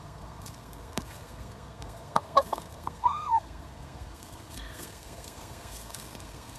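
A chicken clucking: a quick run of short clucks about two and a half seconds in, ending in one longer call that bends up and back down.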